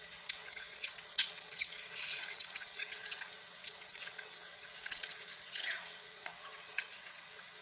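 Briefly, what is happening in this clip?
A person slurping and chewing saucy instant noodles close to the microphone: a steady run of short, wet, crackly mouth noises.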